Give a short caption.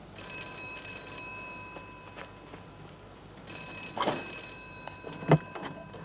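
Telephone ringing in a red public telephone kiosk.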